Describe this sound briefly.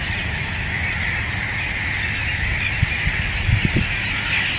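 Many birds chirping together in an evening chorus, a dense steady chatter. Underneath is a low rumble.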